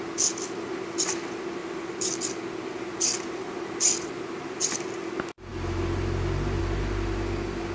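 Small hobby servo motors on a hexapod robot leg turning back and forth, six short high whirs about a second apart over a steady hum. Near the middle the sound cuts out abruptly, then returns with a steady low rumble under the hum.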